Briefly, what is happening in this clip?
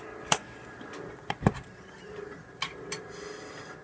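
A Skoal tin of dipping tobacco being packed.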